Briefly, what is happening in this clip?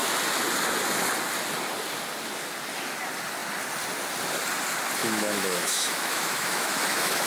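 Small Gulf of Mexico waves breaking and washing up on a sandy beach.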